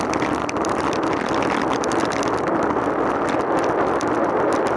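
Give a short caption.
Steady rush of wind and tyre noise from a road bike rolling along tarmac.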